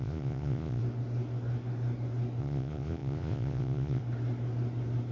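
Broan Europa ceiling fan running, its motor giving a steady low hum with a slight waver.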